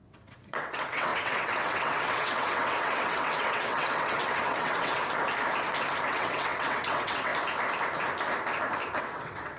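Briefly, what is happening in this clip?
Small audience applauding in two rounds.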